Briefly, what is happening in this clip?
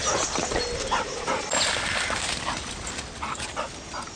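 Dogs moving about in a shallow stream and along its bank, over the rush of flowing water.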